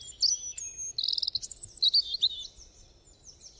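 Songbirds chirping: quick high chirps, trills and whistled glides that fade out near the end.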